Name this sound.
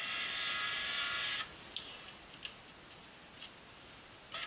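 linear actuator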